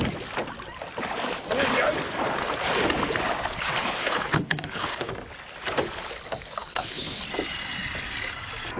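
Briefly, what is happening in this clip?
Kayak paddle strokes splashing through choppy sea water, with wind on the microphone.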